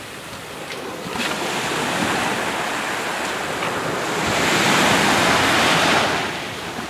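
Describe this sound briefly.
Small sea waves breaking and washing up a sandy shore.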